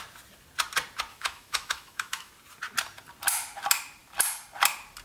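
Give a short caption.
DYMO manual embossing label maker clicking as its character dial is turned and the grip squeezed to emboss letters into plastic tape; sharp clicks come in short, irregular clusters.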